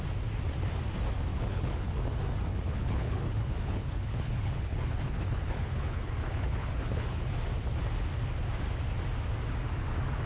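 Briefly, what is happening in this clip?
Steady wind noise buffeting the microphone of an Alfa Romeo Spider on the move, over the low, even drone of the car's engine and tyres.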